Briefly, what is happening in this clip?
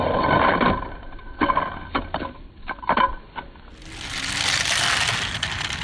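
Small plastic toy vehicles rolling and tumbling down a board ramp and plastic track: a string of sharp knocks and rattles.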